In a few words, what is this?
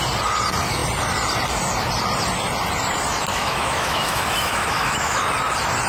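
bird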